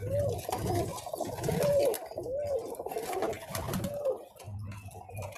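Racing pigeons cooing, a steady run of short coos that rise and fall in pitch.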